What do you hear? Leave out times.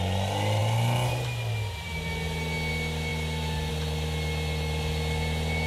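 Mitsubishi Lancer Evolution VIII's turbocharged four-cylinder engine running on an all-wheel-drive chassis dyno, with a high whine that rises and falls with the engine note.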